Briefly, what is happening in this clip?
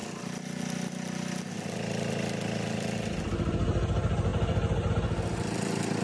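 Stick (arc) welding on a truck drive shaft: a steady low hum from the welding machine under the crackle of the arc.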